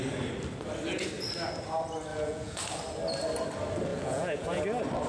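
Echoing players' voices in a gymnasium, with a basketball bouncing on the hardwood floor and a couple of short high sneaker squeaks.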